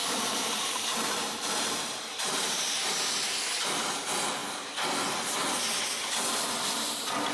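Narrow-gauge steam locomotive working slowly, with a regular exhaust chuff about every three-quarters of a second and steam hiss between the beats.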